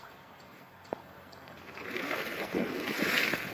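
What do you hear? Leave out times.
Shallow creek water running with a low steady wash.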